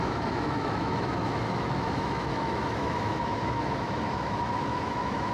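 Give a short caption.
Beijing Subway Line 7 train running, heard from inside the car.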